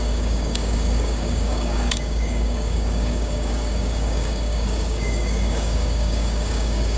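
Steady low rumble of airport ramp background noise with faint steady whines, and a single sharp click about one and a half seconds in.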